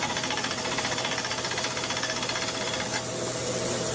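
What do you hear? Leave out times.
A well-drilling rig boring an artesian water well: loud, steady machine clatter with a constant hum underneath. The sound changes abruptly several times.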